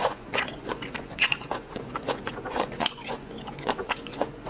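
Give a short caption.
Close-miked chewing and biting of raw Arctic surf clam: a steady run of short mouth clicks and smacks.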